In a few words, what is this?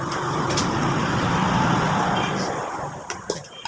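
cutlery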